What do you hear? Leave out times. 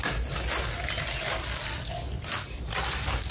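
Crinkling and rustling of dressing materials, gauze and wrappers, being handled.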